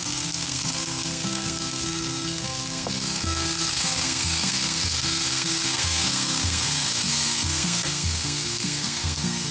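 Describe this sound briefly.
Food sizzling in hot oil in a frying pan.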